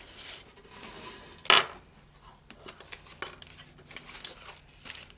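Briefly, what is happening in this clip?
Handling noises: rustling of fabric and packaging in a cardboard box.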